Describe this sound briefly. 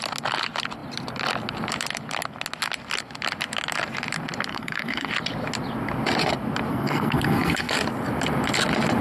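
Clear plastic packaging of LED bulbs crinkling and crackling as it is handled and opened, in irregular bursts of small clicks and rustles.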